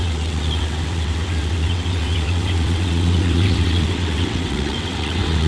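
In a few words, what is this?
mechanical hum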